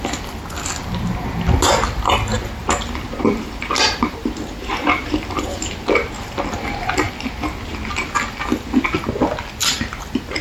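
A person chewing a bite of thin-crust cheese pizza: faint, irregular chewing clicks and crunches, with a few sharper ones about one and a half, three and a half and nine and a half seconds in.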